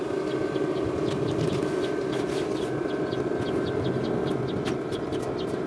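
Yard inflatable's base blower fan running steadily as the inflatable fills, with a quick run of short high chirps over it and a couple of sharp clicks near the end.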